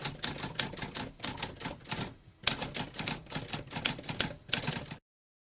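Typewriter keys striking in quick, irregular succession, with a brief pause just after halfway, then stopping a little after five seconds.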